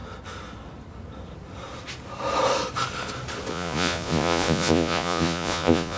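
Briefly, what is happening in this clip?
A man breathing hard in gasps.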